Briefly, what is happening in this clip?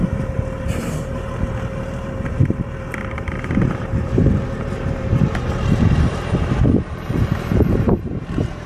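Case wheel loader's diesel engine running as the front bucket digs into dirt, with frequent knocks and clanks.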